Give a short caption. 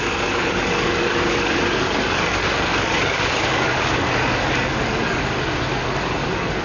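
Diesel engines of queued heavy trucks idling, a steady low hum.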